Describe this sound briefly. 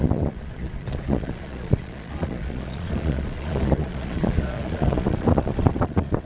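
Four-wheel-drive pickup driving over a rough, rutted dirt track, its engine rumbling steadily while the body knocks and rattles over the bumps. Wind buffets the microphone through the open window.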